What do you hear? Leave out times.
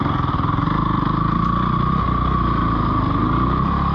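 Dirt bike engine running under load, its revs rising and falling again and again as the throttle is worked.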